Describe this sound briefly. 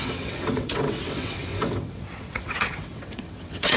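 Samsung HT-X50 DVD changer's disc carousel turning on its motor: a low mechanical whirr with intermittent clicks and clatters.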